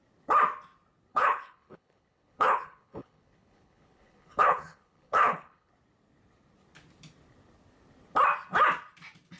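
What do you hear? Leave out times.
Pomeranian barking repeatedly: short, sharp barks mostly in quick pairs, about fourteen in all.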